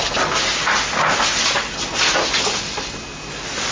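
Sheets of paper rustling and being handled, with a few soft knocks, as one printed sheet is taken down and another is put up against a board.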